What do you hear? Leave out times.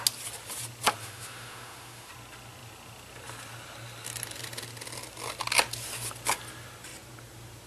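Scissors trimming the edges of a paper picture card: scattered short snips and paper rustling.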